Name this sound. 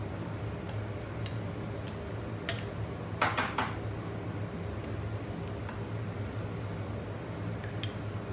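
fork and bowl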